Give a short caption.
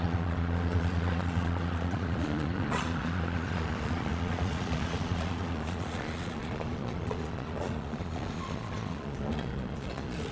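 Freight cars of a long train rolling past: a steady rumble of steel wheels on rail with scattered clicks and clanks.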